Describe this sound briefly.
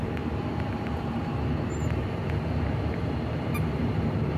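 Squeaky dog toys squeaked by playing puppies.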